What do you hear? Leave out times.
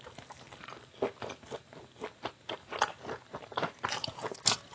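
Close-up chewing and biting of a fried chicken leg, many small crunchy clicks.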